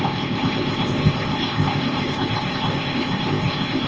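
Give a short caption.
Flexwing microlight trike in steady cruise: the even drone of its engine and pusher propeller mixed with a rush of airflow.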